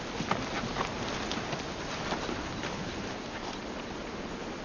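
Insects chirping steadily in a rapid, even, high-pitched pulsing over a faint background hiss.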